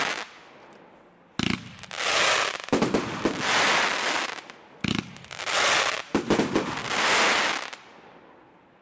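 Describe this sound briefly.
A crackling firework battery firing: each shot goes off with a sharp pop.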